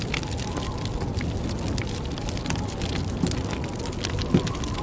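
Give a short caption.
Campfire crackling.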